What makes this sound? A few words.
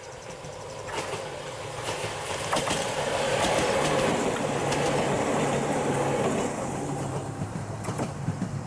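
electric train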